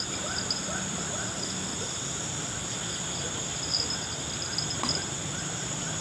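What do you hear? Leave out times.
Evening chorus of crickets and other insects: steady high-pitched trills with pulsing chirps over them, and a run of short, quickly repeated calls lower down, typical of frogs.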